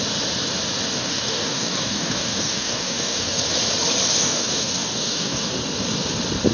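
Sea surf breaking and washing up a sandy, rocky shore: a steady rushing hiss. About three and a half seconds in, a wave splashes over the wooden boat at the water's edge and the hiss grows brighter. A brief thump comes near the end.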